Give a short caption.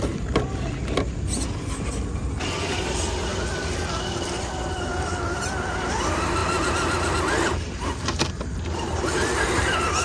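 Electric drive motor and gears of an RC scale crawler whining as it crawls over logs.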